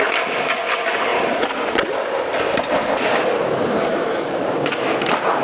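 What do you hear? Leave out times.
Skateboard wheels rolling on concrete, broken by repeated sharp clacks of tails popping and boards slapping down as skaters attempt tricks.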